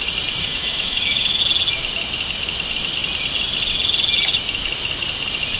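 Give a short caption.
Night insects, crickets among them, chirp steadily in several high-pitched bands, swelling and fading in long stretches.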